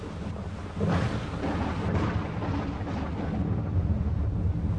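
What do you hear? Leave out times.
Thunder cracking several times and rolling in a deep rumble over rain, growing louder through the stretch.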